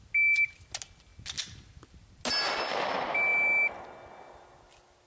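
Shot-timer start beep, then mechanical clicks as a stovepipe malfunction in a 9mm Glock 17–based PDW is cleared with a tap and rack. Then a single 9mm shot, loud, followed by the ring of a steel target. A second timer beep at the same pitch, about a second after the shot, marks the 3-second par time.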